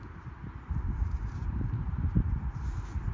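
Uneven low rumbling on the microphone, louder from about half a second in, with a couple of brief faint rustles.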